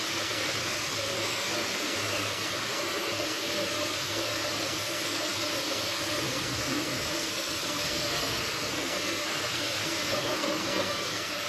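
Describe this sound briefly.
Arc welding on a steel beam.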